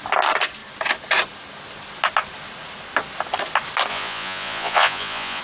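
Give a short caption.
Wooden drawer-box boards knocking and clattering against each other as they are fitted together by hand.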